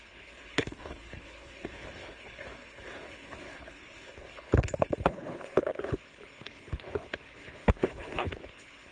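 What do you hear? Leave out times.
Steady hum of a window air conditioner.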